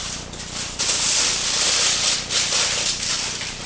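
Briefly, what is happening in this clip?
Aluminium foil crinkling and rustling as a sheet is handled and scrunched around a foil armature.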